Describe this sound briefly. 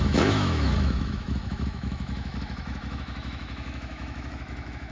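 Ducati 848's 90-degree V-twin running through a Termignoni carbon slip-on silencer.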